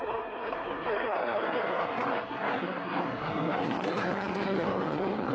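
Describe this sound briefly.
F-16AM Fighting Falcon's single Pratt & Whitney F100 turbofan at high power: a loud rushing jet noise with sharp crackles.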